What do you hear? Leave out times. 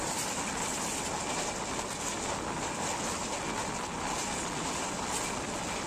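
Express passenger train running along the line, heard beside an open coach door: a loud, steady rumble of wheels on rails, with clickety-clack over rail joints.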